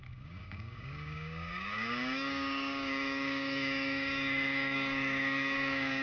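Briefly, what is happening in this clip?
Polaris PRO RMK 155 snowmobile's two-stroke engine pulling up a steep climb in deep powder.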